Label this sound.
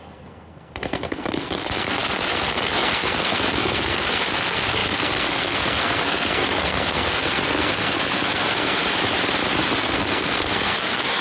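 fireworks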